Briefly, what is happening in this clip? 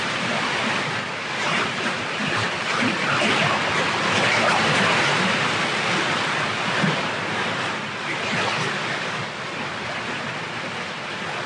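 Stormy weather outside.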